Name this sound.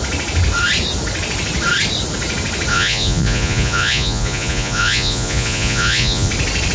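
insect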